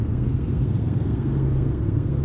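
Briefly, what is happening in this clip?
Wind rumble on the microphone of a handlebar-mounted camera on a moving bicycle, mixed with motorcycle and motorized-tricycle engines in the surrounding traffic.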